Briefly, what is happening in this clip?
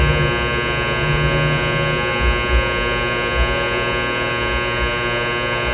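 Steady electrical hum with a buzzy stack of overtones, even in level throughout.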